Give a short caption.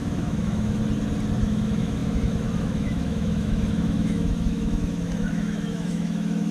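Boat engine running steadily on the river: a low, even hum with a rumble underneath.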